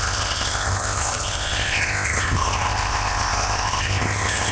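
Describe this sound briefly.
Farmtrac 60 tractor's three-cylinder diesel engine running steadily at a distance while pulling a disc harrow, a constant low drone. A few faint clicks are scattered through it.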